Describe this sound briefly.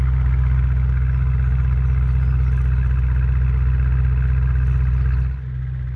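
ABT Audi RS6-R Avant C8's twin-turbo 4.0-litre V8.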